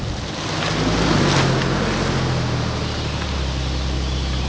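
SUV engine running slowly and then idling, a steady low hum under a haze of wind and road noise.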